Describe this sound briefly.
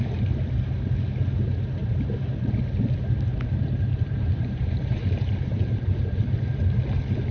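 A steady low rumble.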